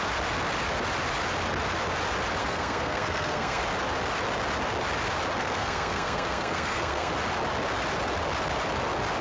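Steady, loud rush of road and wind noise from a car moving through a road tunnel, unbroken throughout.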